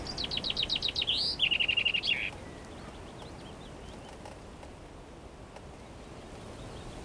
Soundscapes > Nature
A recording at RSPB Campfield Marsh.